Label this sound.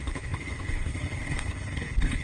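ATV engine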